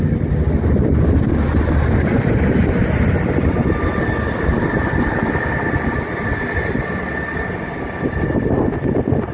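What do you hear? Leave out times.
Class 158 diesel multiple unit running past close by.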